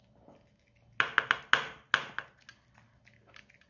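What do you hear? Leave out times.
A Maltese dog eating dog-friendly cheese tteokbokki from a spoon and plate.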